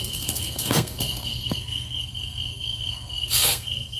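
A cricket trilling steadily, one high pulsing note, with two brief rustling clicks, the louder one about three and a half seconds in.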